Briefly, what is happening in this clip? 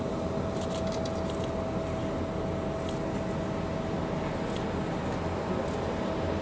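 Airport apron ambience: a steady rush of distant aircraft and ground-vehicle noise with a constant whine.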